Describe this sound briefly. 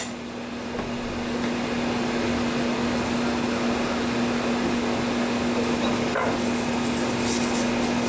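Metal bar clamps knocking and clicking against a glued-up ash panel as they are laid across it and tightened.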